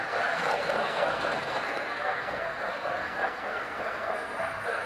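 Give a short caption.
Model train running on its layout track, heard from a car riding right behind the locomotive's tender.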